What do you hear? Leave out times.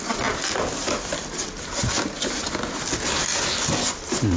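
Cardboard box and plastic packaging being handled as a box is unpacked: an irregular run of light taps, clicks and crinkles from cardboard flaps and plastic wrap.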